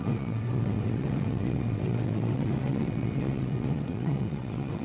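JR 281 series Haruka limited express train standing at the platform, its onboard equipment giving a steady low hum.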